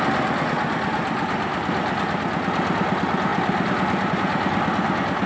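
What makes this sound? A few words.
rice mill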